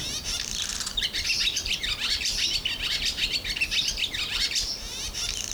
Sound effects > Animals
250427-12h53 Interesting bird
Subject : An interesting bird sound. Date YMD : 2025 04 27 12h53 Location : Gergueil France. Hardware : Zoom H5 stock XY capsule. Weather : Processing : Trimmed and Normalized in Audacity.
2025, H5, XY, Village, Spring, Rural, Zoom, Outdoor, Ambience, Gergueil, bird, April